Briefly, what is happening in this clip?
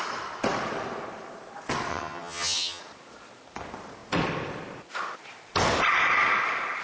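Skateboard wheels and deck knocking on wooden ramps.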